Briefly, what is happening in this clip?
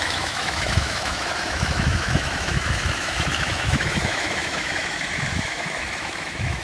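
Water gushing out of a plastic inflow pipe into a pond and splashing on the surface.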